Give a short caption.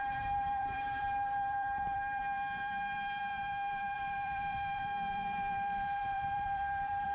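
Federal Signal 2001-130 rotating electromechanical outdoor warning siren sounding its steady alert tone, one held pitch that swells and fades as the horn turns.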